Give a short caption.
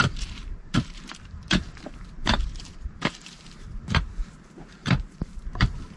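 Metal digging tools striking and scraping stony ground: irregular sharp clinks of steel on rock, with dirt and gravel scraped and shifted between the strokes.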